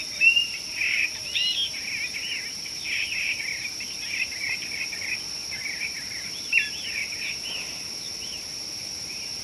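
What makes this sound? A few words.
birds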